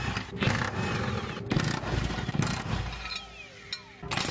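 Impact wrench spinning out 19 mm bolts in several short bursts of rattling hammering, with pauses between them.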